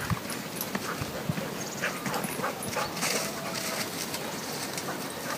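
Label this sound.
footsteps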